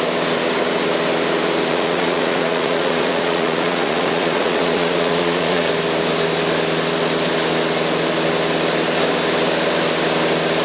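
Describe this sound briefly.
A light aircraft's piston engine and propeller running steadily in cruise, heard from inside the cabin as a hum of several steady tones over a rush of noise.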